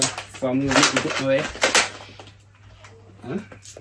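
A person's voice making short vocal sounds for the first two seconds, with a few sharp clicks among them, then a quiet stretch and a brief vocal sound near the end.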